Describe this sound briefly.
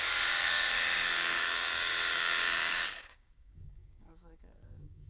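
Cordless battery-powered pressure washer's pump running with a steady whine and the hiss of the water jet through a turbo nozzle.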